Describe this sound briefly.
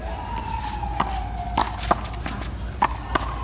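A handball being struck by hand and smacking off a concrete wall during a rally.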